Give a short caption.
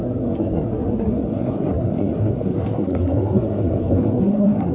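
Cabin noise of a KiHa 183 series diesel express train running.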